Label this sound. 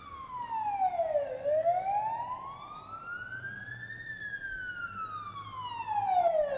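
siren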